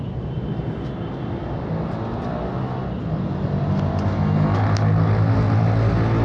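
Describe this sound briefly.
Steady engine or traffic noise.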